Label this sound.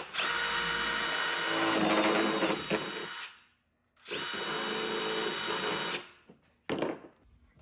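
power drill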